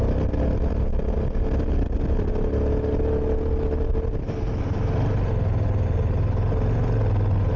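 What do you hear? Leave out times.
Motorcycle engine running under way for the whole stretch, its pitch rising and falling with the throttle, over heavy low rumble on the microphone.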